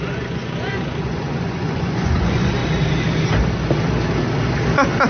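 Tractor and Teagle Tomahawk 9500 bale spreader running with a steady low hum. Near the end, a person laughs in four quick bursts.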